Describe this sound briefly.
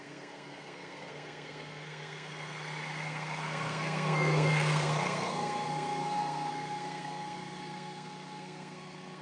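A passing engine.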